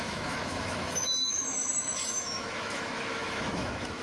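Automated side-loader garbage truck running: a steady mechanical noise of engine and equipment, with a brief high squeal about a second in.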